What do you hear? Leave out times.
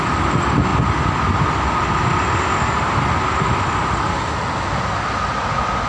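A vehicle running through a tunnel, heard from inside: a steady rumbling running noise with a steady high whine over it.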